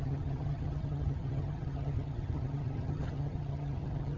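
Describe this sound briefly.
Tesla Model Y cabin noise at highway speed on a wet road: a steady low rumble of tyres and road, with no engine note, broken by a few brief thumps.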